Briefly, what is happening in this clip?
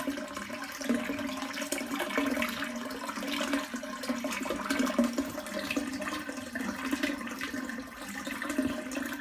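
Flushed toilet with water running steadily into the bowl: a continuous rush of water that does not break or fade.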